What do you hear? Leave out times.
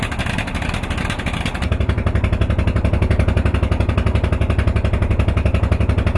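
Boat engine running steadily, with a low rapid pulse under the rush of wind and water.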